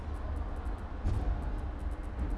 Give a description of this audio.
Neon light from the café des artistes, it was a bit too high so microphones arent as close as I wanted them to be, I will go back there with a boom pole. PCM-M10, internal microphones.